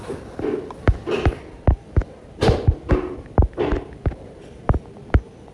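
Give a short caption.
Fingertip taps on a phone's touchscreen keyboard while a password is typed.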